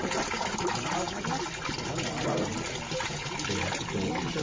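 Steady rush of running water, with faint voices talking in the background.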